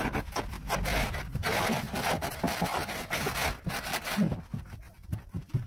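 Shovel and straightedge scraping across damp sand-cement screed mix in irregular strokes, quieter for a spell near the end.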